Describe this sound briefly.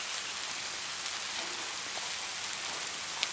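Steady rain falling: an even hiss dotted with many small drop ticks.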